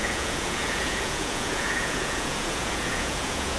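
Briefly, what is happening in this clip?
Waterfall pouring down a rock face: a steady, even rushing of falling water.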